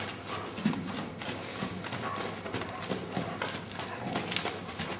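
Hoofbeats of a small pony trotting and walking on arena sand: irregular soft thuds and knocks.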